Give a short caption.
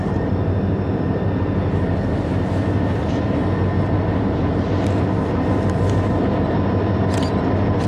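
Diesel freight locomotives approaching, their engines droning and growing steadily louder, with a string of sharp wheel clicks over the rail joints.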